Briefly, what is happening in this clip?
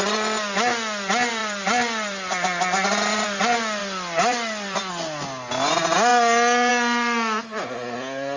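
Two-stroke HM supermotard engine, tuned with a TPR 76 cylinder kit and a Yasuni R4 exhaust, revved in quick blips over and over, each rev climbing and dropping back.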